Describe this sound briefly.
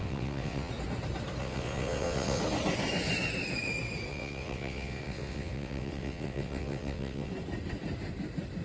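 Metra diesel-hauled commuter train passing.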